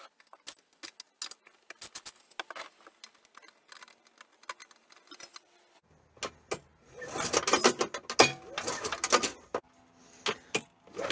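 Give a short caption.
Metal clinking and rattling from hand tools and parts being handled on a small Honda G35 engine.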